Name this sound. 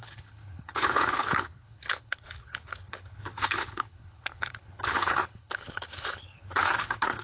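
charcoal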